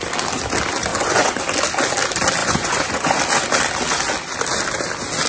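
Wrapping crinkling and rustling continuously as it is handled, a dense crackle that starts just after the beginning and stops near the end.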